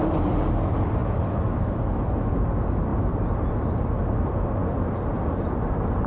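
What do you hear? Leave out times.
Steady rumble of a car driving along a road, engine and tyre noise.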